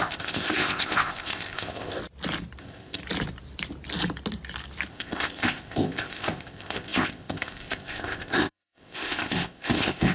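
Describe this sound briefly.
Hands squeezing and poking slime: rapid crackling and popping as foam beads and trapped air bubbles burst, with squishing underneath.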